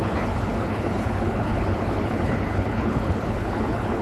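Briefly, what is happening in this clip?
An engine running steadily at a constant speed: a low hum with a rumble over it, unchanging throughout.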